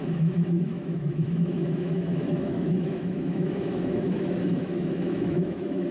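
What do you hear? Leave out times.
Solaris Tramino S105P tram running along the track: a steady low rumble of wheels on rails and drive noise, with a hum underneath.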